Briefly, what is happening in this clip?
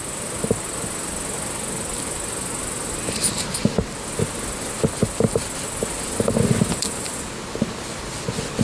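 Clicks, taps and soft knocks of a plastic syringe and bait tub being handled close to the microphone while the syringe is loaded with gel bait, scattered irregularly.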